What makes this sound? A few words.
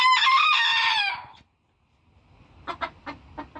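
rooster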